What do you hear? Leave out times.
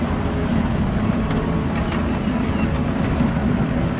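Miniature ride-on train running along its narrow track, a steady low rumble of the wheels and running gear heard from on board.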